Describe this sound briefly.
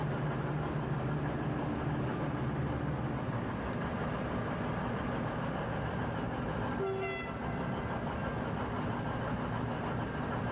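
V/Line VLocity diesel multiple unit running into the platform.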